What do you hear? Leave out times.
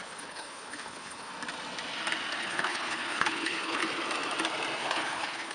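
HO-scale model train running along its track: a steady rolling and motor noise with scattered sharp clicks from the wheels on the rails.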